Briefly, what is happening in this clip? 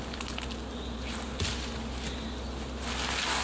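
Scattered knocks of wood and steps in dry forest leaf litter.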